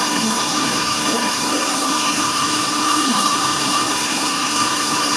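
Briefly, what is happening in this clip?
Electric stand mixer running steadily, its flat beater churning thick chocolate buttercream in a steel bowl.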